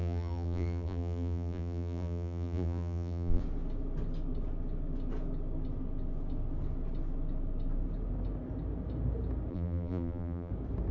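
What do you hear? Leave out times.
Volvo B12BLE city bus with its horizontal DH12E straight-six diesel, heard from the driver's seat while under way.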